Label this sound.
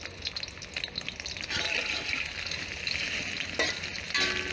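frying food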